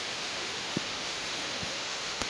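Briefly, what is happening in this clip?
Steady rain falling, an even hiss, with a few faint ticks of single drops.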